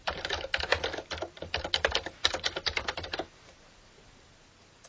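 Computer keyboard typing in quick keystrokes, stopping about three and a half seconds in. A couple of faint clicks follow near the end.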